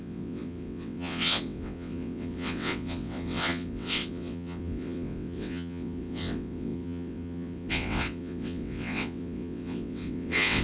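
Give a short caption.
Trading cards and their plastic sleeves and cases being handled: scattered crinkles and rustles with a few sharp clicks.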